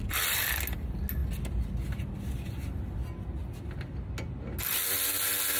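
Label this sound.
ratchet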